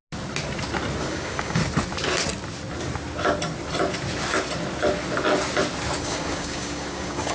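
Grooming shears snipping a puppy's coat: about ten irregular short snips with a slight metallic ring, over a steady low hum.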